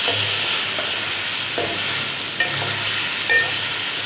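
Chicken pieces frying in oil in a metal karahi, sizzling steadily, while a wooden spatula stirs them and knocks against the pan about five times, the loudest knock about three and a half seconds in, with a brief ring from the metal.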